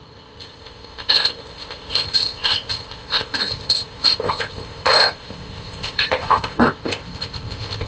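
Metal tools and engine parts clinking and clanking as the cylinder head is taken off a Honda J-series V6 engine block: scattered light clicks, with a louder clank about five seconds in and another sharp knock near seven seconds.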